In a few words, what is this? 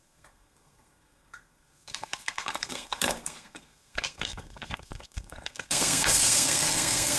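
knife chopping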